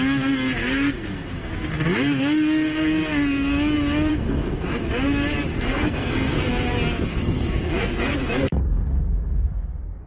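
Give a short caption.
Two-stroke race snowmobile engine, close to the rider, revving up and down again and again as the throttle is worked around the track, its pitch rising and falling.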